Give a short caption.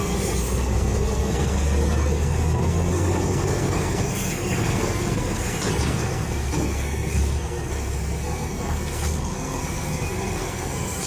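Diesel engine of a Hino truck towing a loaded flatbed trailer, pulling slowly through a steep hairpin bend, its low engine note rising and shifting as it moves.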